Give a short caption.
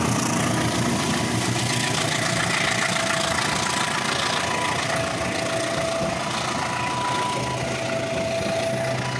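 Passenger train passing at close range, hauled by a CC 201 diesel-electric locomotive.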